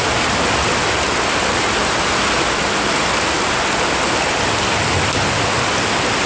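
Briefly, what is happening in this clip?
River water rushing and rippling over rocks in shallow rapids, a steady noise throughout.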